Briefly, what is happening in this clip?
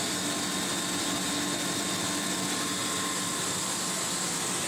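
Snack food extrusion line running: a loud, steady machine drone and hiss with a few held tones, unchanging throughout.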